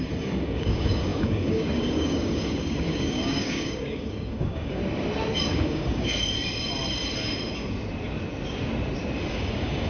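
R160B subway train running on the rails, heard from inside the car: a loud, steady rumble with high-pitched wheel squeal near the start and again for over a second about six seconds in.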